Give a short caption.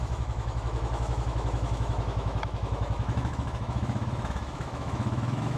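Royal Enfield single-cylinder motorcycle idling through its stock exhaust with a steady low thump, the "lovely sound" of the standard pipe.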